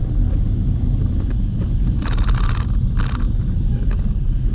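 Steady low rumble of a vehicle on the move along the road, with two short hissing bursts about two and three seconds in.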